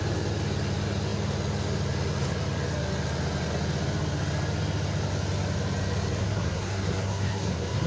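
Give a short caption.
Diesel engine of a Scag Turf Tiger commercial zero-turn mower running steadily as the mower drives across a lawn.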